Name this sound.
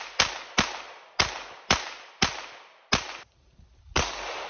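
pistol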